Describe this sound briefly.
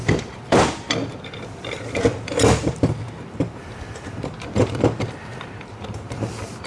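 Metal clicks and clinks of a TH400 transmission clutch drum being taken apart by hand: its steel snap ring pried out and set down, and the clutch plates lifted out. Scattered light ticks.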